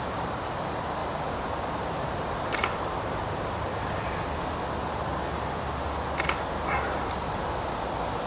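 DSLR camera shutter firing twice, two short clicks about three and a half seconds apart, over a steady background hiss.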